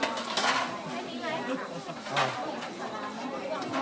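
Stainless steel food trays and serving spoons clinking as food is dished out, amid the chatter of a crowd. The loudest clinks come about half a second in and again just after two seconds.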